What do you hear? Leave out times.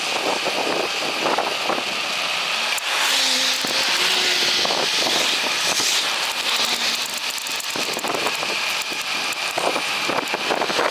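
Steady rush of wind on the microphone while moving along a road shoulder, mixed with tyre and traffic noise from cars on the highway.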